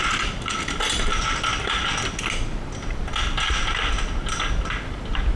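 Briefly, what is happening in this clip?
Dillon SL900 progressive shotshell reloading press being cycled by hand.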